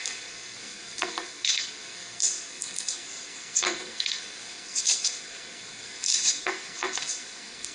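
About ten light, irregular metallic taps and clicks: a small hammer knocking dowel pins out of the ends of a metal tube, with the pins and fittings clinking.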